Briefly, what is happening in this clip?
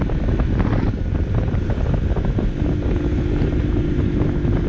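Barton Volcano 50cc moped's small engine running steadily while riding, heard from on board under heavy wind rush on the microphone, which is the loudest part.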